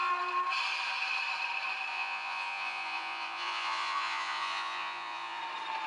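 Model Class 50 diesel's DCC sound decoder, heard through the model's small speaker, sounding a two-note horn blast, a high note then a lower one, for about a second and a half as the train departs. The recorded English Electric V16 engine sound then runs on steadily as the locomotive pulls away.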